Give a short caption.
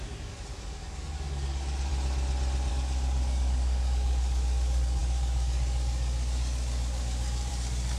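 2011 Dodge Challenger SRT8 392's 6.4-litre HEMI V8 idling through its stock exhaust.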